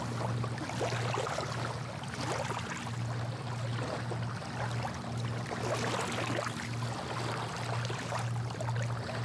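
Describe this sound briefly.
Small sea waves lapping gently on a sandy, stony shore: soft, faint swells of rushing water.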